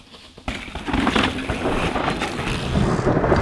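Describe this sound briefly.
Mountain bikes ridden fast on loose dirt trails: tyres rolling and skidding through soil in repeated rushing surges.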